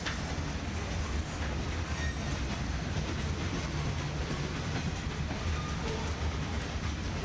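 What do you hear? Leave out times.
Freight train of covered hopper cars rolling past, its wheels rumbling steadily on the rails.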